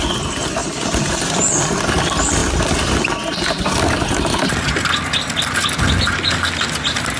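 Caged European goldfinches fluttering and beating their wings, a busy rustle full of small clicks, with a few short high chirps.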